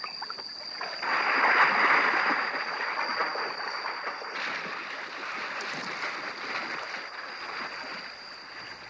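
River water churning and splashing as an estuarine crocodile lunges through the shallows. The rushing noise swells about a second in and eases off near the end.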